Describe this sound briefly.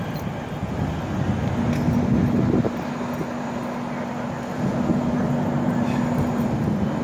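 Vehicle engine noise at a fire scene.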